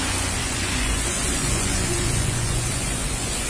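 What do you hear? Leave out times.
Steady hiss of heavy rain and tyres on a flooded, wet road, with a low vehicle hum underneath.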